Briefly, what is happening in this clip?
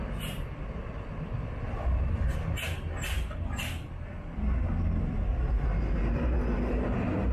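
Mercedes-Benz OH 1626 bus's diesel engine running, its low rumble swelling and easing.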